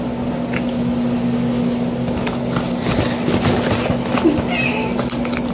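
A plastic bag of powdered mini donuts crinkling as it is handled, in scattered sharp clicks starting about halfway in, over a steady low hum.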